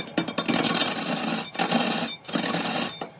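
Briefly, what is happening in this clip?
Wood being scraped and cut by a tool, as in woodturning, in repeated passes with many short breaks.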